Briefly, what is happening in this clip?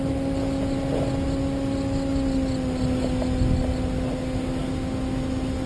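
Oxy 1.0 paramotor's engine and propeller heard far off in flight, a faint steady hum whose pitch drops slightly in a few small steps.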